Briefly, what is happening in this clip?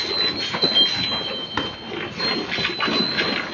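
Cow being hand-milked: jets of milk squirting from the teats into a steel bucket in a steady run of swishing squirts.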